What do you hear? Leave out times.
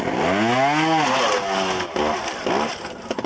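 Two-stroke trials motorcycle engine revved in sharp bursts as the bike climbs rock steps.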